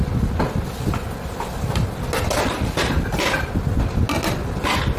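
Melamine plates and bowls knocking and clacking lightly as they are taken out of a dinner-set box and set down on one another, a scatter of short clacks with a burst of rustling near the end.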